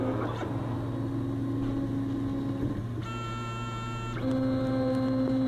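Stepper motors of a home-built 3D printer whining as the print head and bed move. The whine holds a few steady pitches that switch every second or two, over a steady low hum.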